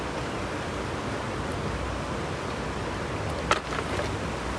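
Steady rushing of a shallow river flowing over stones, an even hiss throughout, with one brief sharp splash or knock a little before four seconds in.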